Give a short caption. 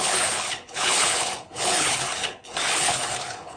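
Carriage of a Silver Reed domestic knitting machine pushed back and forth across the needle bed, knitting rows.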